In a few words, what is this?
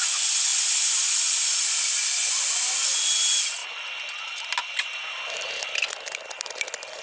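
band saw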